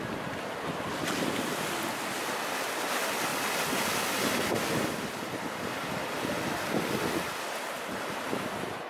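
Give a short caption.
Sea waves: a loud steady rush of surf.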